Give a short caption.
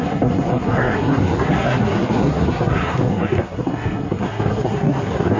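Steady rumble of a moving vehicle, with wind buffeting the microphone.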